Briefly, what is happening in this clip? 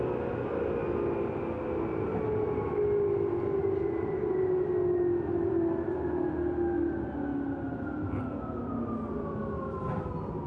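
Tokyu 8500-series electric train slowing into a station.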